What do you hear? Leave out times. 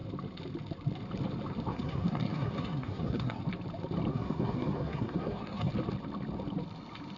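Underwater breathing through a scuba regulator.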